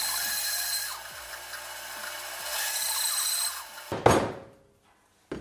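Bandsaw cutting slots into a hard Osage orange block: a steady high-pitched cutting noise, easing off and then rising again for a second cut. A little after four seconds there is one sharp knock, and a couple of lighter knocks near the end.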